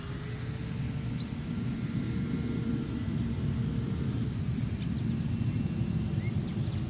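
Electric motor and propeller of a 1.1 m foam RC Cessna 400 flying at a distance: a faint steady whine that fades out about halfway through, over a steady low rumble.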